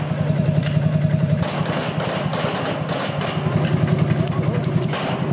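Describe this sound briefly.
Vintage stationary engine with a single vertical cylinder and twin flywheels running steadily, while steel oil drums are struck repeatedly with sticks.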